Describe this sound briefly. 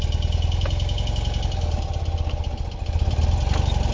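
A 1976 BMW R60/6's air-cooled flat-twin engine idling with an even beat.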